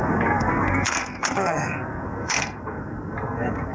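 Front grille panel of a Sinotruk Howo dump truck pushed shut by hand, giving three sharp knocks as it closes and latches, the first about a second in. A steady low rumble runs underneath.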